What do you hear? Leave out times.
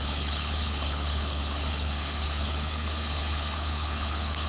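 A motor running steadily with a low, even drone.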